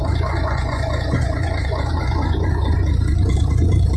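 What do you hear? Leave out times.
Truck engine idling steadily, running so the air-brake system builds pressure through a freshly repaired air dryer.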